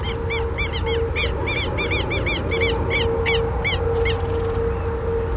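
Buff-necked ibis (curicaca) calling: a rapid series of about twenty loud, arched notes, about four a second, that stops about three-quarters of the way through.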